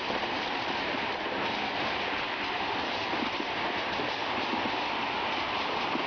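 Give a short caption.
Nut grading machine running: a steady, dense rattle of nuts tumbling through it and out of its outlets.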